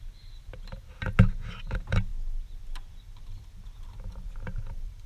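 A cluster of knocks and low thumps on a wooden suspension bridge, loudest about one and a half seconds in, then a few lighter clicks.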